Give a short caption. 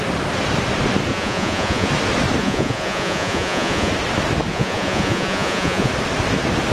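Storm waves breaking in a steady rush of surf, with wind buffeting the microphone.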